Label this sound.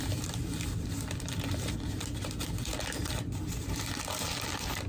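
packing paper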